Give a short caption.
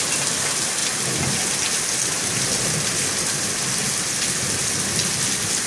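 Rain falling steadily through a thunderstorm.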